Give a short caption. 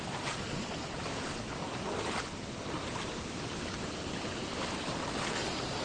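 Steady rush of the Feather River's fast current past bankside rocks, with wind buffeting the microphone.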